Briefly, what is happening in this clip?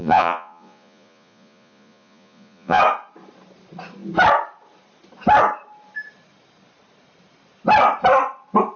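Pet dog barking at the postman at the door.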